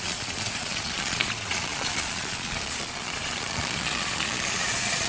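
Ground fountain firework burning with a steady, fairly faint hiss and a few faint pops.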